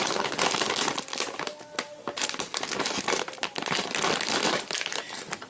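Plastic snack bag crinkling in irregular crackles as hands work at tearing it open.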